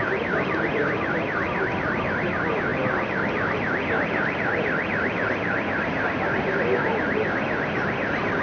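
Car alarm siren warbling rapidly up and down, about four sweeps a second, over a steady noisy background; it stops shortly before the end.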